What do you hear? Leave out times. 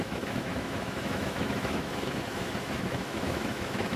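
Wind buffeting the microphone over the steady running of a Honda Gold Wing GL1800's flat-six engine at cruising speed.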